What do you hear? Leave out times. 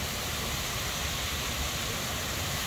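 Torrential rain pouring down in a severe thunderstorm with strong wind: a dense, steady rush of rain that swells slightly now and then.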